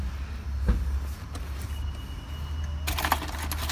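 A bunch of keys jangling in quick metallic clinks, starting about three seconds in, over a steady low hum.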